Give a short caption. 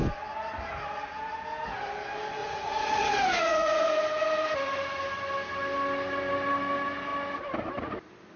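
Race car engine.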